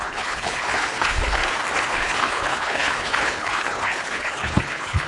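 Audience applauding, starting at once and dying down near the end.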